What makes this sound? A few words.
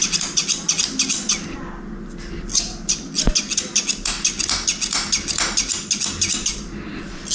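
scissors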